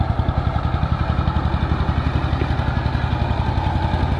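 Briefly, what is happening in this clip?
Dongfeng 12 hp power tiller's single-cylinder diesel engine running steadily under load while its rotary tiller churns dry soil.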